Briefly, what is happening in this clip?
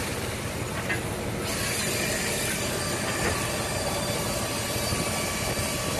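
Steady mechanical noise of a fishing boat's deck machinery and engine running, with thin high-pitched tones from the gear, as the hydraulic winch and blocks haul in wire and rope.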